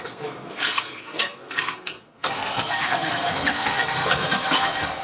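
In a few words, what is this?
motorcycle engine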